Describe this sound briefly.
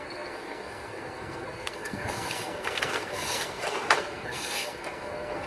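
Forestry harvester running steadily, its engine and hydraulics giving a constant machine noise with faint steady whines.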